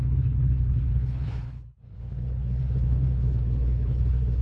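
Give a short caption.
A 454 cubic-inch big-block V8 in a 1967 Chevrolet C10 pickup idling with a steady low rumble.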